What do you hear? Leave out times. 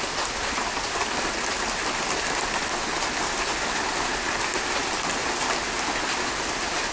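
Steady rain: an even hiss with many separate drops ticking through it.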